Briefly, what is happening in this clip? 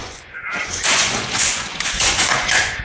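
Airsoft guns firing in an exchange of fire.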